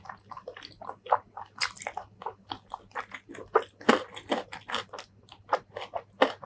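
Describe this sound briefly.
Close-miked eating: a person chewing with many wet mouth clicks and crunches.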